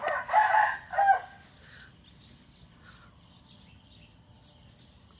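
A rooster crowing once, starting just after the beginning and lasting about a second and a half, in two parts. Faint high chirping follows in the background.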